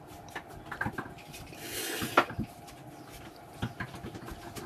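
Small scattered clicks and rustles of hands working twine across floured sourdough dough on a metal pizza peel, with a brief rustle about two seconds in and a sharper click just after it.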